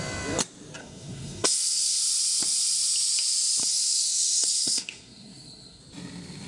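Compressed air hissing on a Festo pneumatic production station. A sharp click about one and a half seconds in, then a loud steady hiss of air for about three seconds with a few light clicks, cutting off suddenly.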